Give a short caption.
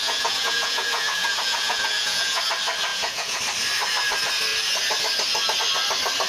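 A motor running steadily, with a fast, even pulse.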